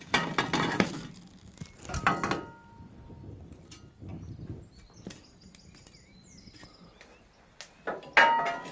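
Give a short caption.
Metal ember shovel scraping and clanking against a cast-iron wood stove and the lid of a cast-iron Dutch oven as glowing embers are piled onto the lid, so that the bread inside bakes from above as well as below. It comes as a string of separate scrapes and clinks, a few of them ringing briefly, over the first two thirds or so.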